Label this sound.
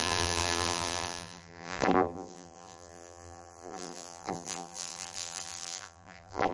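water tap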